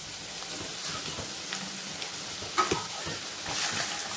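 Chopped onions sizzling in hot oil in a non-stick kadai. A few scrapes and knocks of a wooden spatula stirring them come in from about three seconds in.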